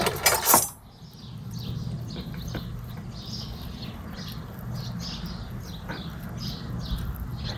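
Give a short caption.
A knife cutting and trimming raw lamb ribs on a wooden board, with knocks of the blade against the board and wet handling of the meat.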